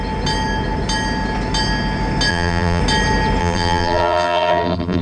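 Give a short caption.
Toy train running on its track.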